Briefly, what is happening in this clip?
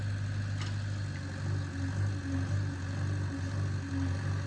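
JCB backhoe loader's diesel engine running steadily with a low hum, swelling a little now and then under load. A few short, sharp knocks come through at times.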